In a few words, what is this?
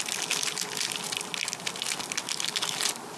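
crisp packet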